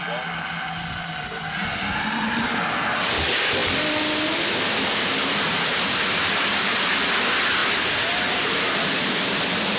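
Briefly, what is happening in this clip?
Static test firing of a 5 kN bi-propellant rocket engine.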